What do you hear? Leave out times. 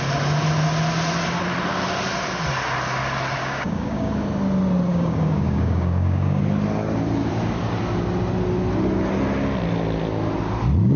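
Car engines revving and accelerating, the engine note climbing and dropping again and again as cars pull away and pass. The sound changes abruptly several times, as if short clips of different cars are joined together.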